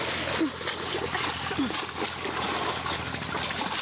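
Loud, continuous splashing of river water as two people thrash and wrestle waist-deep in it.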